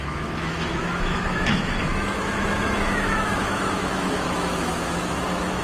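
Wheel loader's diesel engine running under load as it pushes sand with its bucket: a steady drone with a faint whine that rises and falls in the middle, and one sharp click a little over a second in.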